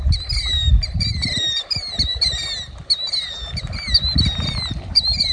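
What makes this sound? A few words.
bird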